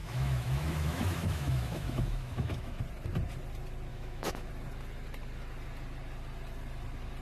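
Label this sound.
car engine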